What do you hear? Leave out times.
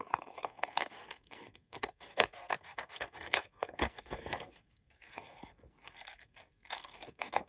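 Scissors cutting through a brown kraft paper bag layered with a glued book page: a long run of uneven snipping strokes with short pauses between cuts. The blades are dull and want sharpening.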